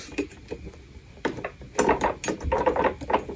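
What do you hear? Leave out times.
Irregular clicks, taps and rustles of a Sanitaire upright vacuum's power cord and plastic handle fittings being handled and fitted by hand.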